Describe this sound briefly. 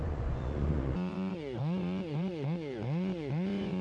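Two-stroke Stihl chainsaw cutting into a tree trunk.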